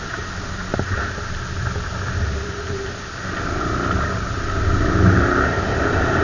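Bashan 250 quad's engine running as the quad rides along a concrete slab road, growing louder about four and a half seconds in.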